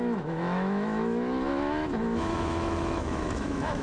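Formula Predator's single-seater race car engine heard onboard while pulling away: the revs climb, drop at a gear change about two seconds in, then hold steadier as wind and tyre noise rise. The engine is newly fitted and being run in at gentle revs.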